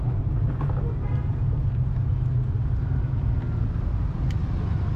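Steady low rumble of street traffic, with a single sharp click a little over three and a half seconds in.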